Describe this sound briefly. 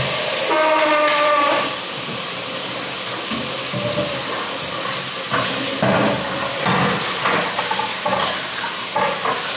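Tap water running into a stainless steel mixing bowl as it is rinsed at the sink, with a few knocks of the bowl against the sink.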